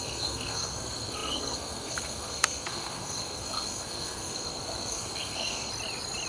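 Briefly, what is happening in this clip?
Steady chorus of insects, a continuous high-pitched trill, with a few short runs of fainter chirps and a low background rumble.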